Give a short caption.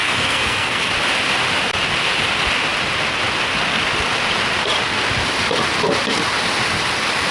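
A metal spoon scraping and knocking against a metal mixing bowl as thick cake batter is scraped out into a pot, in many short irregular clicks and taps, over a steady hiss.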